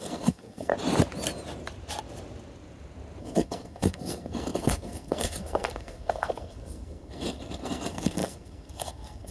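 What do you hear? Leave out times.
Carving knife slicing thin shavings off the stem of a wooden goblet: a run of irregular short cutting strokes, some in quick succession.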